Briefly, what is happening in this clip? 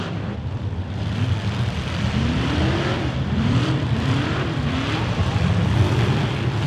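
Several demolition derby cars' engines running and revving at once, their pitch rising and falling as they accelerate and back up, with occasional crunches of cars hitting each other.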